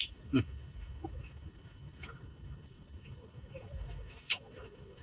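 Steady, high-pitched insect chorus, a continuous shrill trill like crickets, with a few faint clicks mixed in.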